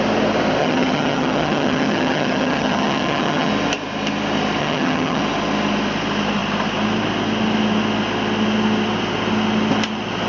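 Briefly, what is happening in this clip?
Kubota RX-306E mini excavator's diesel engine running steadily under hydraulic load while the machine lifts itself on its boom and blade and works its arm.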